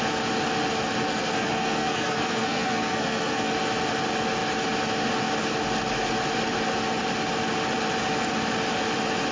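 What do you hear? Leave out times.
Steady machine hum with hiss, holding a few constant tones and never changing.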